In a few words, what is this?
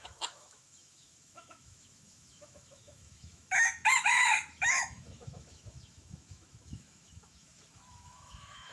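junglefowl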